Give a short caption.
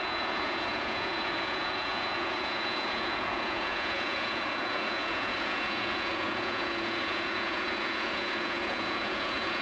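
Boeing 747-400F freighter taking off, its four jet engines running at take-off power.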